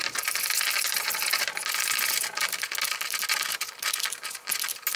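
Metal spoon stirring a thick sunflower seed butter mixture in a ceramic bowl: rapid, irregular clinks and scrapes of metal against the bowl.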